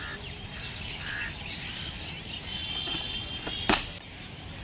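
Steady low outdoor background noise with a few short bird chirps, and one sharp click about four seconds in as the cardboard toy box is handled.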